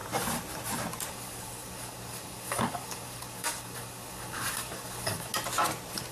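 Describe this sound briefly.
Handling noise from a pop-up headlight motor being turned in the hands on a cardboard-covered bench while a rubber band is wrapped around its housing: irregular clicks, taps and knocks.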